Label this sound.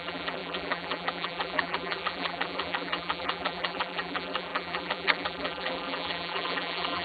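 clock movement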